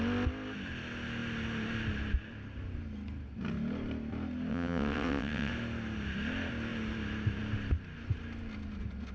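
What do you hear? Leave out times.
Can-Am Renegade 800R quad's V-twin engine, heard from on board, revving up and backing off over and over as the rider accelerates and lets off along a dirt track, with short knocks and rattles over the bumps.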